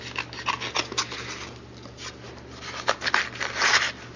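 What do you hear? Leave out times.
Shag carpet being handled and worked by hand for a patch repair: rustling, rubbing and scraping of the pile and backing, with snips and clicks, coming in short bursts with pauses.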